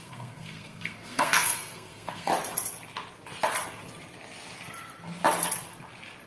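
A hand squeezing and tossing crumbly gulab jamun dough in a plastic bowl, with bangles on the wrist clinking. Short rustles and clinks come in small clusters.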